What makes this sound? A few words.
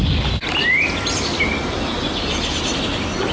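birds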